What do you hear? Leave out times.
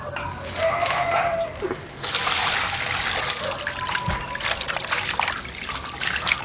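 Water splashing and trickling in a stainless steel bowl as raw pork intestines are washed by hand, squeezed and lifted so the water runs off them back into the bowl.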